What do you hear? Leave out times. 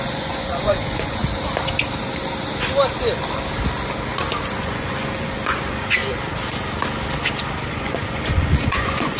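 Pickleball doubles rally: paddles striking a plastic pickleball in sharp, irregular pops, with players' short calls and voices between shots.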